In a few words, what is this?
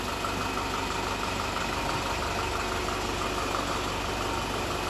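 bus engine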